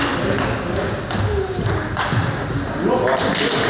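Table tennis ball being played in a doubles rally: a few sharp clicks of the ball off bats and table, ringing slightly in a large sports hall.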